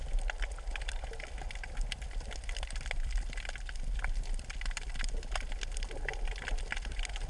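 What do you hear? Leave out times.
Underwater sound picked up by a submerged camera: a steady low rumble of moving water, with faint, scattered crackling clicks throughout.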